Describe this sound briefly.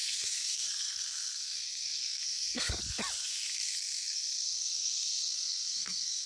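Chicken pieces frying in hot oil in a pan: a steady loud sizzle with scattered pops and clicks.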